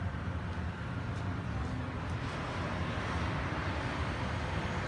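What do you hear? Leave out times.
Street traffic.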